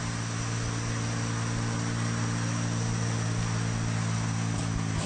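Steady low motor hum, growing slightly louder, with a faint thin high tone above it. Two short clicks come near the end.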